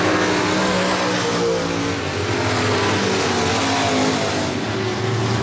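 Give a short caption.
A pack of street stock race cars' V8 engines running hard around a dirt oval.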